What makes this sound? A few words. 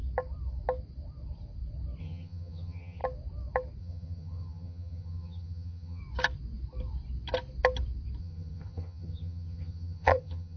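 water buffalo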